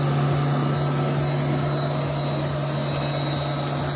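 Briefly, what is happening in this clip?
Electric blowers running with a steady drone and a strong low hum over an even rushing hiss, as the charcoal gasifier and steam superheater run at full heat.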